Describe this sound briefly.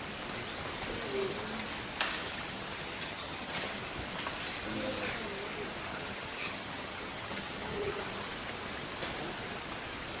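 Steady high-pitched chorus of rainforest insects, several shrill bands running together without a break.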